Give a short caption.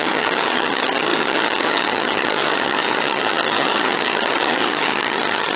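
Stainless-steel New York City Subway train passing an elevated station platform on the adjacent track, wheels running on the rails.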